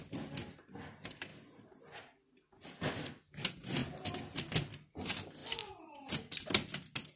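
Plastic LEGO bricks and track pieces clicking and clattering as they are handled, in quick irregular runs of clicks with short pauses.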